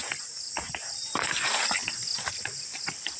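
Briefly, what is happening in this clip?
A steady, high-pitched insect chorus, with irregular footsteps and rustles from someone walking along a grassy dirt path.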